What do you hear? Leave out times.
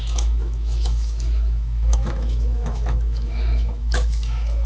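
Small clicks and scrapes of a screwdriver and wire on the screw terminals of a push-button station as a control wire is fitted.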